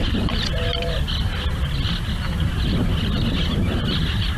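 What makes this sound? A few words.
bird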